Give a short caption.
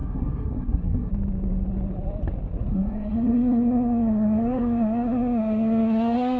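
Race car engine held at high revs.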